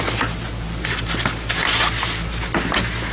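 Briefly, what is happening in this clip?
Scattered close-up rustles, light taps and clicks of hands handling gift-wrapping paper and a gift bag, over a steady low hum.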